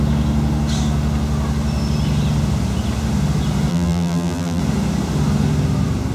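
An engine running at a steady idle, a low even throb that holds through the whole stretch.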